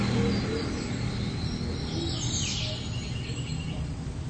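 Steady outdoor background noise, with one brief high-pitched chirp about halfway through.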